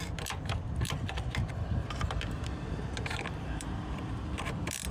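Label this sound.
ratchet wrench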